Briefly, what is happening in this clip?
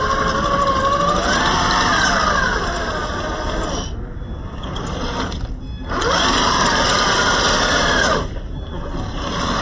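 Traxxas TRX-4 scale crawler's electric motor and geared drivetrain whining as it crawls over rocks.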